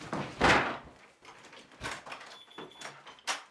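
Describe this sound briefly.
Irregular knocks, bumps and rustles of things being handled on a desk.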